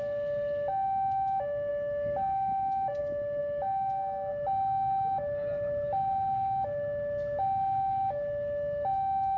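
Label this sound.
level crossing alarm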